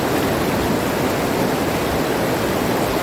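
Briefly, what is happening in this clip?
Running water, a steady, even rush with no breaks or single splashes.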